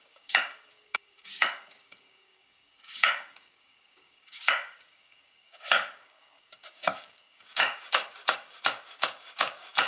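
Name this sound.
knife chopping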